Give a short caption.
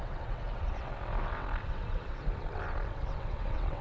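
Cessna 172P Skyhawk II's four-cylinder Lycoming piston engine and propeller running at low taxi power.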